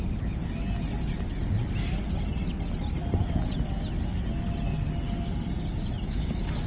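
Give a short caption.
Outdoor bird chorus: many small birds chirping and calling in quick, irregular notes over a steady low background noise.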